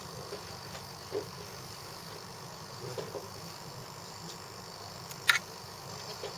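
Steady high-pitched chirring of crickets in the background, with a few soft handling knocks and one sharp click about five and a half seconds in.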